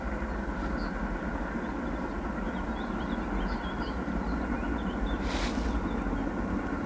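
Open-air ambience at a woodland edge: a steady low rumble with faint, scattered bird chirps above it. A brief rustling hiss comes a little before five and a half seconds in.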